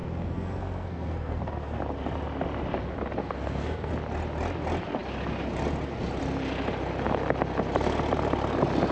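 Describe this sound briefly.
1983 Mercedes Unimog U1700L's diesel engine running at low revs as the truck creeps forward and a wheel rolls into a hole dug in the sand to level the truck. The engine gets louder.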